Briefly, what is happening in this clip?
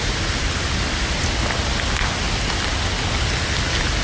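Steady hiss of rain on the tent mixed with meat frying in a steel pan on a gas cartridge stove, broken by several sharp clicks of a metal fork against the pan.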